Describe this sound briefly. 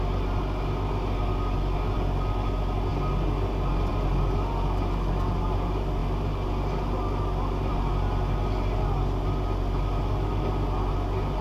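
Valtra N91 tractor's diesel engine running steadily under load while pulling a plough, heard from inside the cab as an even, unbroken drone.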